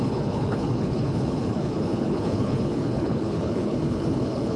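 Loud, steady roar inside the cabin of a McDonnell Douglas MD-87 rolling out on the runway after landing. Its rear-mounted Pratt & Whitney JT8D jet engines and the runway rumble both carry through.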